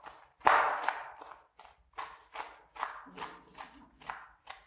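Sharp kitchen knife chopping mustard greens on a wooden cutting board: a run of short knocks, about two or three a second, the first one the loudest.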